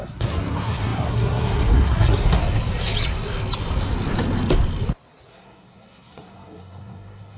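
BMX bike rolling on a concrete skate park, heard from a rider-mounted camera: loud wind rush and tyre roll with scattered sharp knocks. About four and a half seconds in it cuts off suddenly to a much quieter stretch with a faint steady low hum.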